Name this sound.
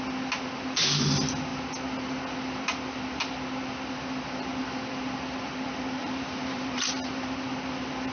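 gunshot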